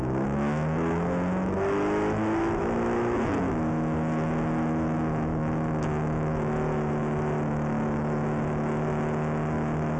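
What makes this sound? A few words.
race car engine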